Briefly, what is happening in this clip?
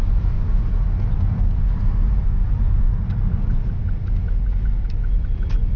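A 2010 Mazda 6's 2.5-litre four-cylinder petrol engine running and road rumble heard from inside the cabin as the car drives slowly.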